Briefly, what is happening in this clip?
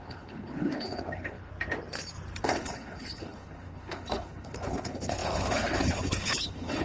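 Steel tie-down chain clinking and rattling on a wooden trailer deck.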